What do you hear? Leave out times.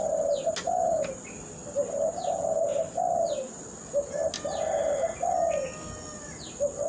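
A dove cooing over and over.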